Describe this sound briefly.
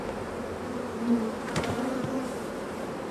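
Honey bees buzzing over an opened hive.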